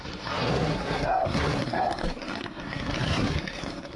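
Close-up rustling and crinkling of woven plastic big-bag fabric as someone climbs onto fertiliser bags, with a few sharp knocks and scuffs.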